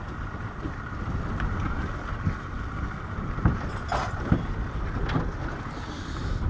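Wind buffeting the microphone over choppy water against a small runabout's hull, with a few sharp knocks about two and a half to four and a half seconds in as a person clambers across the boat toward the stern.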